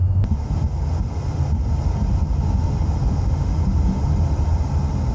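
Steady low rumble of jet engines and rushing air heard from inside a tanker aircraft in flight.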